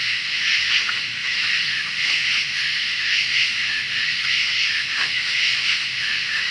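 Young raccoons eating at a feeding table, with small soft clicks and smacks of chewing now and then, under a steady high buzzing chorus of night insects that is the loudest sound.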